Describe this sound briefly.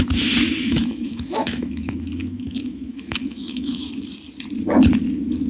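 A bear cub eating soft food off a plastic plate.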